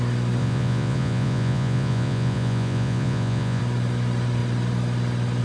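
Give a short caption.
Engine running at a constant speed: a steady, unchanging drone.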